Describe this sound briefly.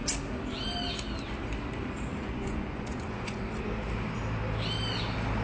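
Light metallic clicks as the pistons of a Bobcat 226B hydraulic piston pump are fitted into the cylinder barrel by hand.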